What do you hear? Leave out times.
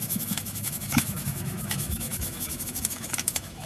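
A toothbrush scrubbing the grimy body of a classic Mini carburettor clean, its bristles scratching on the metal in quick, repeated strokes that come in spells.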